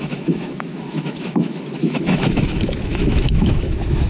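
Scattered clicks and knocks of a landing net, a hooked fish and gear being handled in a kayak while the hook is worked out. From a little past halfway a low rumble sits on the microphone.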